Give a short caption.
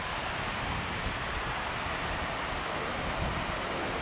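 The Terek, a fast, turbulent mountain river, rushing over its stony bed in a steady wash of water noise, with wind buffeting the microphone.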